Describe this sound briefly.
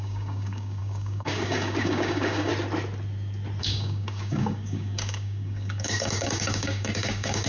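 Making a hot drink in a ceramic mug: a metal spoon clinks against the jar and mug.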